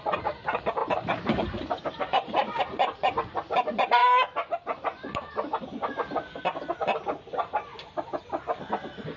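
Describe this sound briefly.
Chickens clucking steadily.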